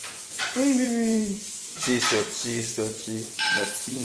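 Wordless human voice sounds, a long falling vocalisation followed by a run of short repeated ones, over rustling handling noise on the microphone.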